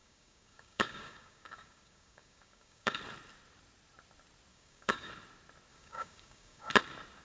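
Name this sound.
fireworks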